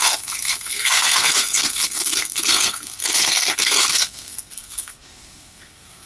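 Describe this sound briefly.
Thin plastic packaging bag crinkling in bursts as it is opened and a folded piece of fabric is pulled out of it.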